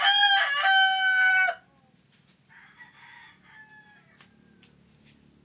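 Rooster crowing: one loud crow of about two seconds whose pitch steps up and then holds before it cuts off. A fainter crow follows about a second later.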